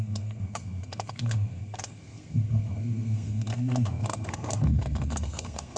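Men's voices chanting dzikr in long, drawn-out held notes, in two phrases with a short break about one and a half seconds in, over frequent clicks and crackle.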